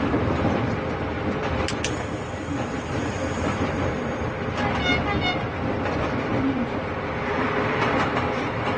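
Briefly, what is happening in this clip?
Train running on the rails, heard from the locomotive cab: a steady running rumble, with a few sharp clicks of the wheels over rail joints or points.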